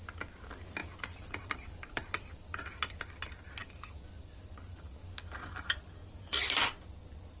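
Metal teaspoon clinking against the inside of a ceramic coffee cup while stirring: a string of light clinks, about two or three a second. About six and a half seconds in comes one louder clatter with a short ring, as the spoon is put down.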